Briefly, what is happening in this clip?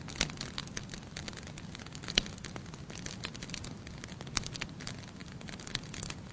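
Wood fire crackling: logs burning with irregular sharp pops and snaps over a steady low rush of flame.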